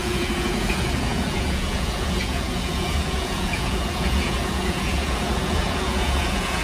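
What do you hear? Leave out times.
Container freight train passing at speed: a steady, even noise of its wagons' wheels running over the rails.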